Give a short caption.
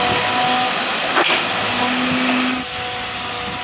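Caterpillar 312B hydraulic excavator's diesel engine running steadily, with a hydraulic whine that rises and falls as the arm works. Several sharp knocks from the bucket and digging come through.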